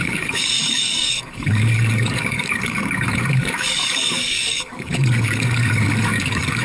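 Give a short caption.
Scuba diver breathing through a regulator underwater.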